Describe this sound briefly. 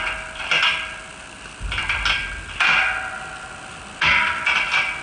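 Stainless-steel sanitary fittings clinking and knocking as a small tri-clamp and seal are fitted by hand, several knocks leaving a brief metallic ring. There are about a dozen knocks.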